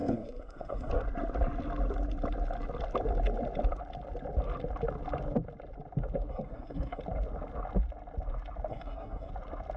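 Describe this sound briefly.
Underwater sound picked up by an action camera in its waterproof housing as the diver swims: water rushing and gurgling past the housing over a low rumble.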